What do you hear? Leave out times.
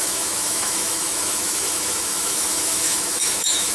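Beef steak sizzling in a frying pan, a steady hiss, with a few light clicks and taps of a spoon and knife on a wooden cutting board.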